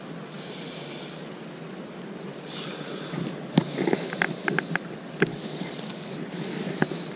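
Shallow creek water running steadily over a riffle, with a quick run of sharp clicks and taps about halfway through and a few more near the end, from handling a spinning rod and reel.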